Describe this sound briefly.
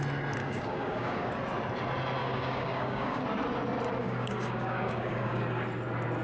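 An airplane passing overhead.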